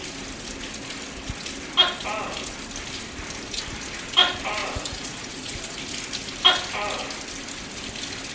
Soundscapes > Nature
frog in the rain, Cambodia
I recorded this outside of my window at a hotel in Siem Reap, Cambodia, in 2015 (recorded while laid up incredibly sick with my partner on our honeymoon).
rain, ambient, field-recording, nature, frog, wilderness